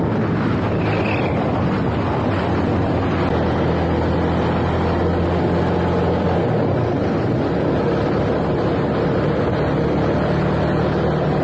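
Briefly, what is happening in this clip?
Motorcycle engine running at riding speed, with wind noise on the bike-mounted camera's microphone.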